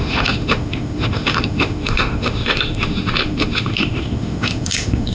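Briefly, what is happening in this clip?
Close-miked chewing of crisp fried funnel cake: a steady run of small crunches and clicks.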